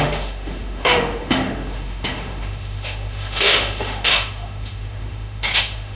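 Six irregular knocks and clatters of hard objects, spaced about half a second to a second and a half apart; the loudest falls a little past halfway.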